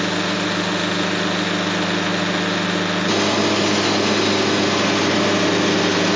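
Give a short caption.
Wood-Mizer LT70 bandsaw mill running steadily on its engine while the band blade saws through a paulownia log.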